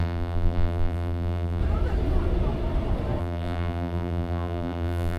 Yongchun Station, Xinyi District - Into the MRT stations
Taipei City, Taiwan